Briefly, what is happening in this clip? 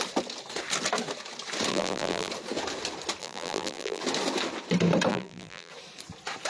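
Domestic pigeons cooing in a loft.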